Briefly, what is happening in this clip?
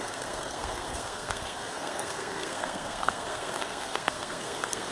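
Steady rain falling, an even hiss with a few louder drops ticking now and then.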